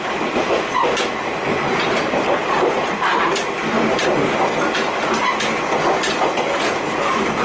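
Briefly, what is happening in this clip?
Steel diamond-plate gangway plates between two coupled KiHa 28 and KiHa 52 diesel railcars rattling and clanking against each other as the train runs. Irregular sharp clanks sit over the steady running noise of the wheels on the rails.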